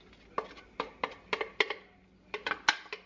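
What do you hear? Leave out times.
Wooden spoon knocking and scraping against a plastic blender jar as thick curry paste is emptied into a pot.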